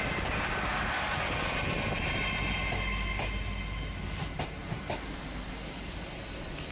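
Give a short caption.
TransPennine Express Class 802 bi-mode train running into the platform and slowing to a stop. Its wheels click over the rail joints under a steady rumble, with a steady high-pitched whine from the train as the carriages pass.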